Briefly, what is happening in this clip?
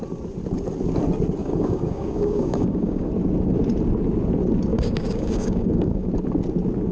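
Wind buffeting the microphone of a camera riding along on a mountain bike, a steady low rumble, with scattered clicks and knocks from the bike rattling over rough trail.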